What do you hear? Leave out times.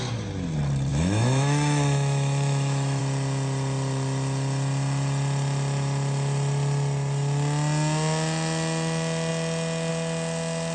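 Portable fire pump's engine idling steadily.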